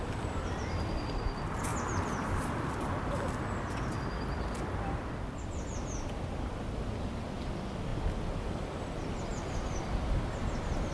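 Small songbirds chirping in short runs of three or four quick, high, falling notes, repeated several times over a steady background hiss of outdoor noise.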